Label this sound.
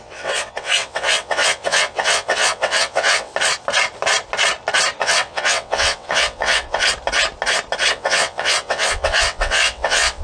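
wood scraper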